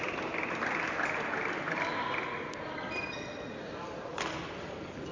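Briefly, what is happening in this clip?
A badminton rally in a sports hall: a dozen or so sharp, faint racket strikes on the shuttlecock and a few low thuds of footfalls, over a steady murmur of voices from the hall.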